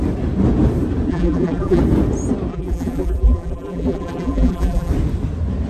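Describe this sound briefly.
Toronto subway train running along the track, heard from inside the car: a steady, loud rumble of wheels and running gear.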